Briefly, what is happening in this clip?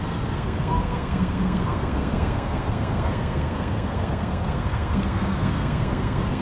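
Busy city street ambience: steady traffic noise with passers-by talking.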